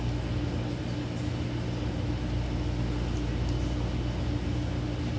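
Motorized display turntable running, a steady low electric hum that doesn't change.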